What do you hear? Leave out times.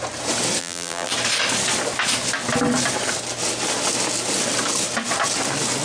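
Gravel being spread and smoothed by hand over the heating cables of a seedling heat table: stones scraping and rattling, with many sharp clicks as pebbles knock together.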